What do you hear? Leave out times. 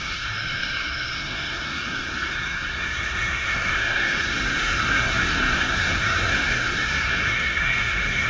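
Zipline trolley pulleys running along the steel cable.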